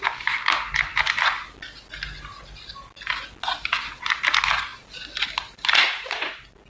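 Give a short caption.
Clicking and plastic rattling as clips are worked onto the deep-set battery terminals of a Black Tiger cordless drill. It comes in several bursts.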